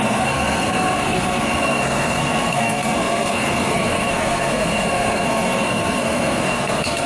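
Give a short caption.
Electric blower forcing air into a backyard melting furnace, a steady whine with several high tones. A metal skimmer clinks against the melting pot a few times as slag is skimmed off molten aluminium.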